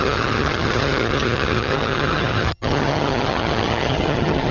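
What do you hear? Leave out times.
Strong wind buffeting the microphone over the wash of breaking surf.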